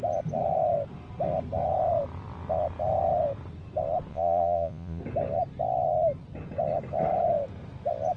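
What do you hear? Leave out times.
Spotted dove cooing.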